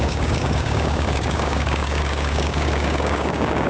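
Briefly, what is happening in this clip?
Open rat-rod roadster's engine running as the car drives across rough ground, heard through wind buffeting the microphone.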